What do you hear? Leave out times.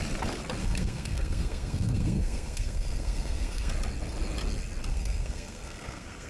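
Mountain bike riding down a dirt downhill trail: rumble of wind and tyres on the microphone with scattered knocks and rattles from the bike.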